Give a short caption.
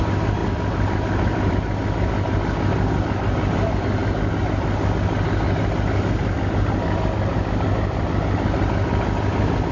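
Ship's engine droning steadily under the rush of churned water along the hull, with some wind on the microphone.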